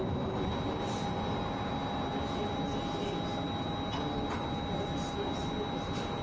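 Inside a tram standing still: a steady electrical hum with a thin high whine over a low rumble. A brief squeal is heard right at the start as it comes to rest, and two faint clicks follow about four seconds in.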